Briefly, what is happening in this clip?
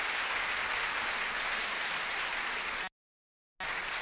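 Theatre audience applauding steadily.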